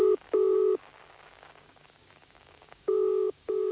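British telephone ringing tone as heard down the line, the double 'brr-brr': two short tones in quick succession, a pause of about two seconds, then another pair.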